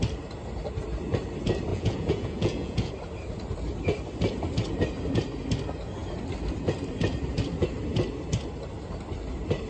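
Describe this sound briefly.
Coaches of an Indian Railways passenger train rolling past close by, their wheels clicking over the rail joints in a continuous run of clicks above a steady low rolling noise.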